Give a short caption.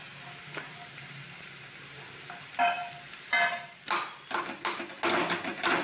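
Slotted steel spatula scraping and clacking against a steel pan as boiled potatoes and fresh coriander are stirred into hot oil, over a faint frying sizzle.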